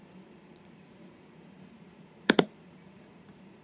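A single computer mouse click, a quick press and release about two and a half seconds in, over faint steady room hum.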